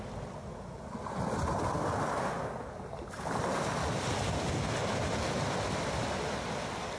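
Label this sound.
waves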